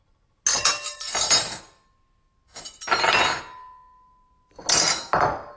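Metal cutlery (fork, knife and spoon) clattering against a plate in three bursts, each a quick run of clinks followed by a short metallic ring.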